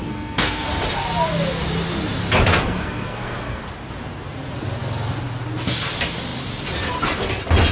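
City bus heard from inside: the engine hums steadily, a whine falls in pitch, and there are two bursts of air hiss and heavy thumps from the pneumatic doors and brakes, the loudest thump near the end.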